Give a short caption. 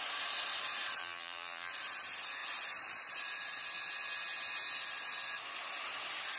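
Angle grinder with a cutting disc cutting through the metal exhaust pipe of a Yamaha Byson motorcycle: a steady high grinding hiss that dips briefly a few times as the disc eases off the cut.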